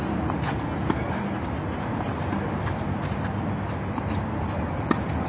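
Tennis ball struck by rackets during a rally on a clay court: a few sharp pops several seconds apart, the loudest about a second in and near five seconds, over a steady outdoor background hum.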